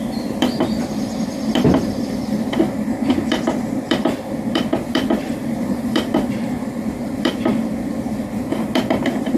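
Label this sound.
push button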